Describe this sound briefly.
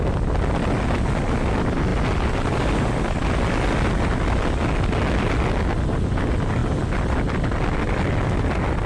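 Wind rushing and buffeting on the microphone of a moving open vehicle, over the steady sound of its engine.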